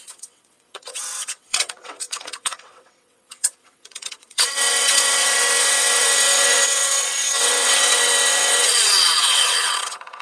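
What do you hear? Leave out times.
Table saw with a wobble-wheel dado blade running.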